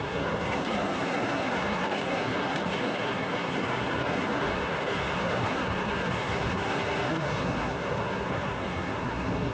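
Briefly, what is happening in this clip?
Surf washing in, a steady rushing noise, with wind on the microphone.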